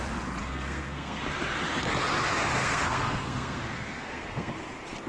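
A car passing over the bridge: a low engine hum and tyre noise that swell to a peak about halfway through, then fade.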